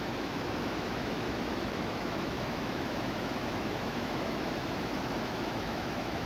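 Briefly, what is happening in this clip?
Fast, turbulent floodwater rushing through a swollen river channel and across a road, a steady, even rushing with no let-up.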